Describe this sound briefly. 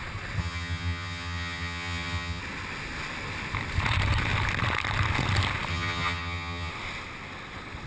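Sea water rushing steadily past a kayak surfing waves, close to the microphone.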